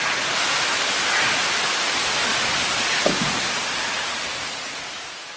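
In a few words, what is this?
thunderstorm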